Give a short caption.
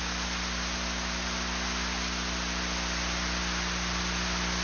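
Steady electrical mains hum with its overtones and a constant hiss on the old broadcast audio, with no other sound.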